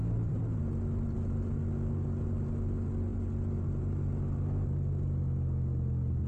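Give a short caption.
Yamaha MT-07's 689 cc parallel-twin engine running steadily at cruising speed, heard raw with no wind noise. Its note shifts a few times with the throttle.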